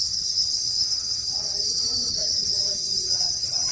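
Insects chirring in a steady, high-pitched drone.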